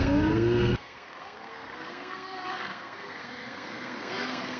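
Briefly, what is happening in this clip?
Two-stroke racing snowmobile engine heard from onboard, held at high revs with brief dips and climbs back up as the throttle is eased and reapplied.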